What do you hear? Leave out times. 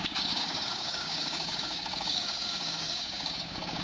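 Circular saw bench cutting teak planks: a high-pitched whine while the blade is in the wood, with the engine that drives it running steadily underneath.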